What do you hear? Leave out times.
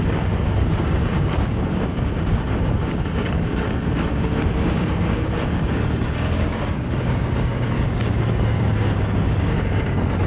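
2018 Honda Africa Twin Adventure Sports' parallel-twin engine running under way.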